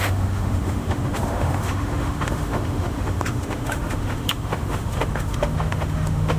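Close-up chewing and wet mouth clicks of a person eating sticky rice with a pork-and-vegetable curry, many small irregular clicks throughout. A low steady hum runs underneath, shifting in pitch about five and a half seconds in.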